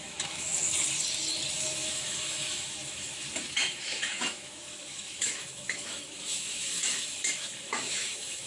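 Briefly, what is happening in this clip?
Onions and oil sizzling in a kadai while a metal slotted spatula stirs, scraping and clinking against the pan.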